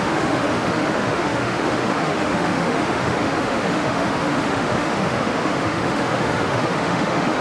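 Steady rush and splash of falling water: wash water from the drum screens spraying seaborne debris off into the debris collection pit.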